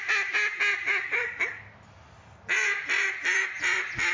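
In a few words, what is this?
duck call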